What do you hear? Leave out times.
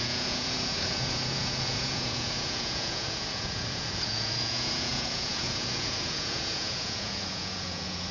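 Suzuki GSR750 motorcycle's inline-four engine running at steady part throttle under the rush of wind.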